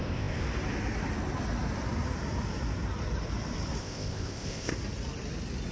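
Road traffic on a city street: a steady wash of engine and tyre noise from passing vehicles.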